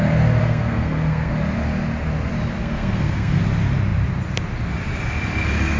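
Steady low rumble with a single sharp click about four and a half seconds in.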